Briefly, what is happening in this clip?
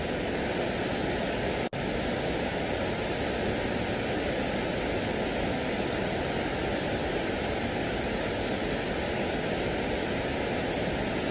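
Steady, even pink-style noise.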